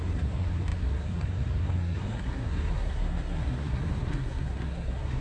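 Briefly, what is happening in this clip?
Bellanca Citabria's single piston engine running, heard inside the cockpit along with the rush of air, on final approach to land.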